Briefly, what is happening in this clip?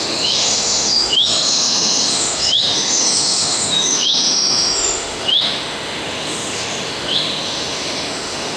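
Birds singing and calling in a dense chorus.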